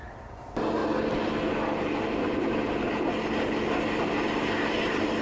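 A pressure washer starts about half a second in and runs steadily: a motor hum under the hiss of the high-pressure water jet spraying onto a plastic crate and concrete.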